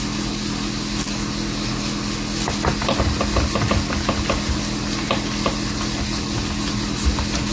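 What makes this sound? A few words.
hands handling clay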